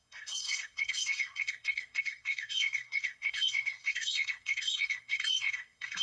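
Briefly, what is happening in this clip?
Grey francolin calling.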